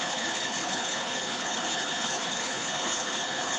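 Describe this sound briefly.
Metal lathe turning a large metal cylinder under cut.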